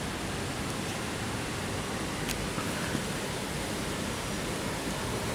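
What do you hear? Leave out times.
Steady rush of running water in the otter pool.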